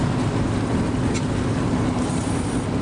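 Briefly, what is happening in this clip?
Claas Matador Gigant combine harvester running steadily under load as it harvests, its engine and cutting and threshing machinery giving a constant loud drone, heard from the open driver's platform.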